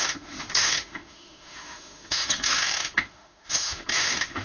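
Socket ratchet clicking in several short bursts as the Yamaha IT490 two-stroke engine is turned over by hand.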